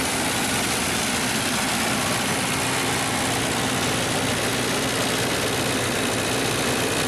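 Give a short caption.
Perkins 1004-4TG four-cylinder turbocharged diesel engine of a 75 kW generator set running steadily at constant speed, loud and even throughout.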